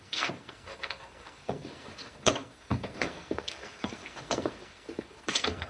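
Scattered light knocks and clicks of restaurant and bar activity, a dozen or so irregular taps over a faint room background.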